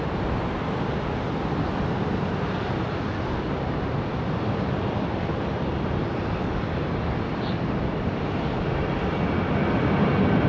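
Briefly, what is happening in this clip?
Twin-engine jet airliners on landing approach. First a Boeing 777's engine noise builds with a slowly falling high whine.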